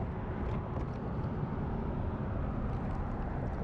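Wind buffeting an action-camera microphone: a loud, steady, rough rushing with a heavy low rumble.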